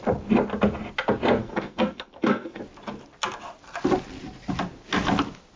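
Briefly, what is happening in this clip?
Wooden parts and bar clamps being handled and set against a wooden cabinet: many short knocks and clacks at irregular intervals.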